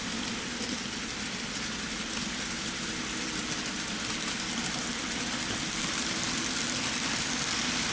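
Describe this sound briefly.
Model trains running on a layout's track: a steady rushing hiss of small wheels on the rails with a faint motor hum.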